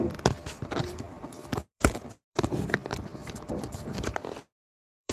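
Handling noise from a phone being moved and adjusted: a run of irregular knocks, taps and rubbing close to the microphone. The sound drops out to dead silence several times, mostly in the second half.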